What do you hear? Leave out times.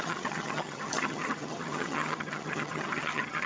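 Steady rough rumble full of small crackles from travel along a stony dirt track, with no engine note in it.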